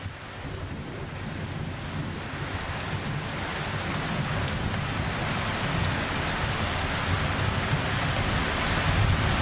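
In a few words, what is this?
rain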